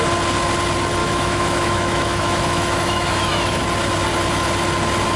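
Airport fire truck's engine and water pump running steadily at high revs while its roof turret sprays water: a steady whine over a broad rushing noise.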